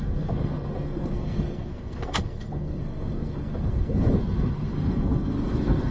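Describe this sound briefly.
Wind buffeting the microphone on a small boat, a steady low rumble.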